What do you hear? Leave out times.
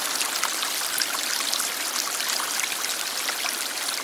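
A stream flowing steadily: an even, bright wash of running water that keeps up without pause.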